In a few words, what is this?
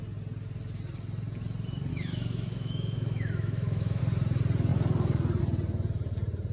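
vehicle engine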